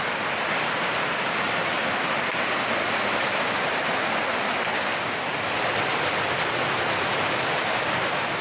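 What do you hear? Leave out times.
Steady rush of a fast-flowing mountain river running over rocks.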